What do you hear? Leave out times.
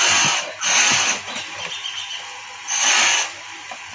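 A flat steel file rasping across a lead battery terminal post, filing it down.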